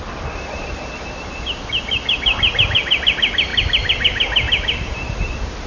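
A small songbird's rapid trill: about twenty short, high, down-slurred notes repeated about six a second for roughly three seconds, over a low background rumble.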